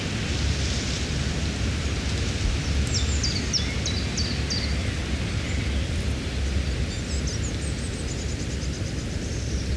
Pamphill, Dorset, UK - Blustery, treetop winds and crows
Recorded in a sheltered spot amongst the trees on a very windy day. Equipment used; Fostex FR-2LE Field Memory Recorder using a Audio Technica AT815ST and Rycote Softie
April 2012